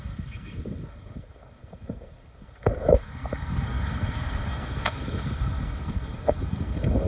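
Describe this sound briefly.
Mostly quiet, with a few scattered knocks and clicks of rocks being set in place under a pickup's front tire.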